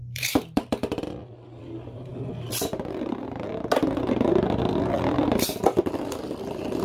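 Beyblade spinning tops launched by pulling their string launchers, three quick ripping zips, then the tops spinning, scraping and clattering against each other on a plastic saucer-sled stadium.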